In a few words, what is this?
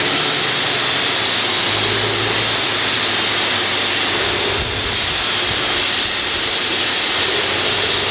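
steam locomotive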